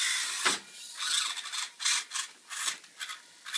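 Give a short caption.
A micro RC rock crawler's small electric motor and gears buzz in stop-start bursts and a few longer runs as the throttle is worked, with its tyres scrabbling over the hard plastic bodies of other RC trucks.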